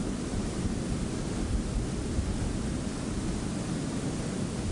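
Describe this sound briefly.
A steady, loud rushing hiss with no speech.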